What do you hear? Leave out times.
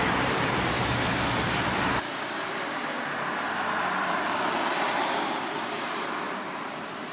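Street traffic: cars driving past.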